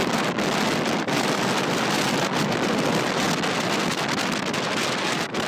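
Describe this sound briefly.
Hurricane-force wind buffeting the microphone in a loud, gusting roar.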